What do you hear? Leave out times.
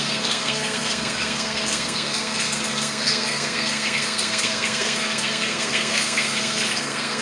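Food frying in hot oil in a pan on a gas stove, sizzling steadily with many small crackles and pops.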